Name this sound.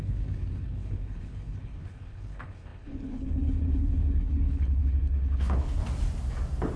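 rumble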